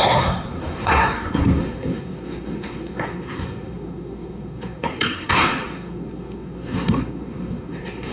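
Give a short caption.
Scattered knocks and clinks of a cleaver against a wooden cutting board as a bottle gourd is peeled and cut, some with a short metallic ring.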